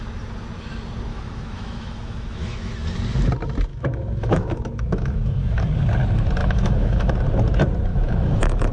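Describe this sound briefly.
Wind rumbling over an action camera's microphone on a moving bicycle, with road noise.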